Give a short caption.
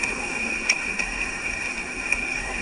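Quad bike (ATV) engine running under load on a dirt trail.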